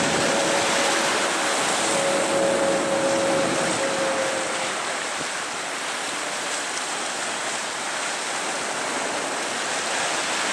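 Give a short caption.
Steady rushing of choppy sea and wind.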